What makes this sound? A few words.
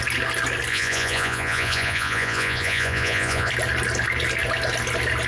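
aquarium water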